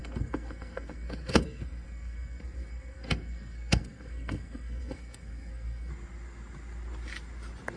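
Sharp clicks and taps of hands working a car's headliner trim and tucking wiring behind it, the loudest near one and a half seconds in, over a steady low hum.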